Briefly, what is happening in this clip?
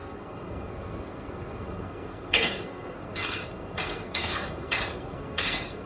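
Metal kitchen utensil clinking against cookware: about a dozen short, sharp metallic clinks at uneven spacing.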